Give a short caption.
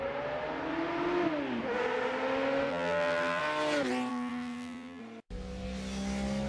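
Sport motorcycle engine accelerating hard as the bike passes close by. The pitch rises.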